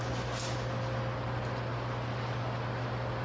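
Room tone: a steady low hum and hiss with a faint steady higher tone, and a few faint clicks near the start and again near the end.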